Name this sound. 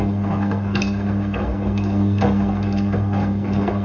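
washing machine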